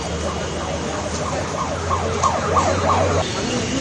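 A siren with a fast up-and-down warble, growing louder about two seconds in, over a steady low hum that stops near the end.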